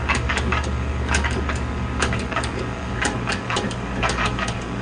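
Channel selector on a vintage Motorola TV chassis being turned by hand, clicking through its detents in quick, irregular runs. A steady low hum sits underneath.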